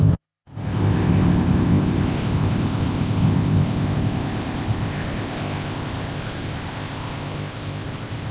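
Steady outdoor background noise: a constant hiss with a low rumble. It drops out to a moment of dead silence under half a second in, then resumes. No monkey calls stand out.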